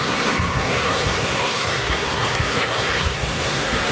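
Chunks of beef sizzling as they brown in hot oil in an enamel pot, stirred with a wooden spoon.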